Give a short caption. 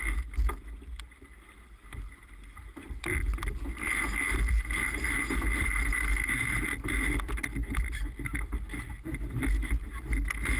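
Water rushing past the bow of a sailboat sailing hard, with wind buffeting the microphone.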